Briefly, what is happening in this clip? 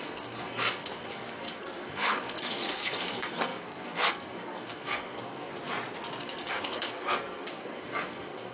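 Two pit bulls moving and playing on a wet tiled floor.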